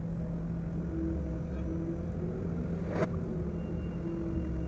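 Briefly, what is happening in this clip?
Large mobile crane's diesel engine running steadily with a constant low hum while the crane raises its luffing jib.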